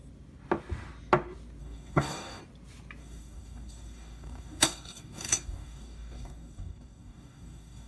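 Carving knife and fork clinking against a metal platter and a plate while roast turkey is carved and served: a handful of sharp clinks with a brief scrape between them.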